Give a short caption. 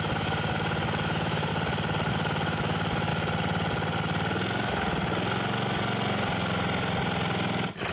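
Single-cylinder 12.5 hp Briggs & Stratton lawnmower engine on a homemade outboard running.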